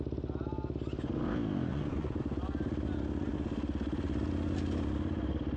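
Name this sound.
motorcycle engine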